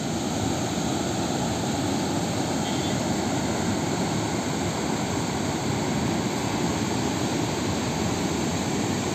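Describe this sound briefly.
Water released through Mettur dam's open spillway gates, rushing and crashing down a rocky channel: a steady, loud rush of water.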